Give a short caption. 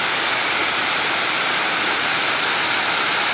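The Fountain of Neptune's tall water jets and cascade splashing down into the pool: a steady, unbroken rush of falling water.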